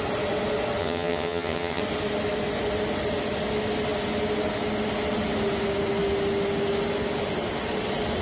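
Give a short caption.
Aircraft engines running steadily as a plane taxis: a loud, even rush with a steady hum underneath.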